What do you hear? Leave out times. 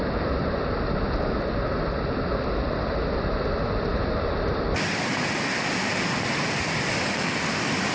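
Fast, storm-swollen floodwater rushing and churning over rocks in white-water rapids, a steady, dense rushing noise.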